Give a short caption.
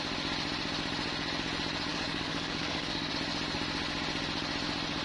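Homemade belt-driven circular sawmill powered by a stationary single-cylinder diesel engine, running steadily.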